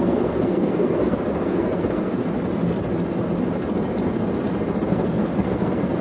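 Automatic car wash heard from inside the car's cabin: water spray and rotating wash brushes working over the body and glass in a steady, even rush of noise.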